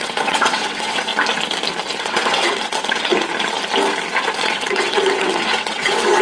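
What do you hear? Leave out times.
Browned coconut milk solids sizzling and crackling in freshly separated coconut oil in a nonstick pan, stirred with a metal spoon; the fine crackle is the last water cooking out as the oil separates.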